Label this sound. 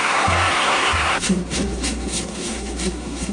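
vacuum cleaner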